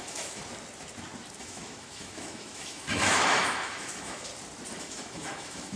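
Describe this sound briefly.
Hoofbeats of a ridden Appendix Quarter Horse on the soft dirt footing of an indoor arena, dull uneven thuds.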